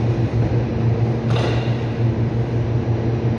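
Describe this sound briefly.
Steady hum of a ceiling-mounted cooling unit's fan.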